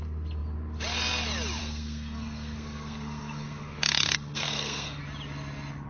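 Huina 1592 RC excavator's electric gear motors whirring steadily, with a few short rasping bursts as the metal bucket digs and moves soil.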